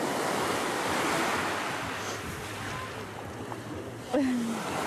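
Small sea waves breaking and washing up a fine-pebble beach, one surge swelling and easing off. A short voice cuts in about four seconds in.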